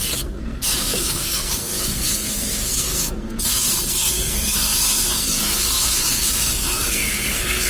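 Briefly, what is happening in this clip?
Supco Portablaster electric coil-cleaning sprayer pumping water out through its wand onto a dirty evaporator coil: a steady hiss of spray.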